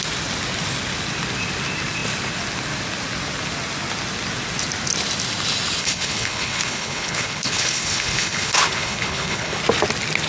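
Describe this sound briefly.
Chicken sizzling on a wire grill rack over a charcoal fire, with steady hiss and scattered crackles and clicks.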